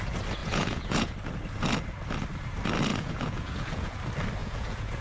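Wind buffeting the microphone of a mountain biker's camera while riding, a steady low rumble, with a few short rushing or scraping sounds about a second apart from the bike on the trail.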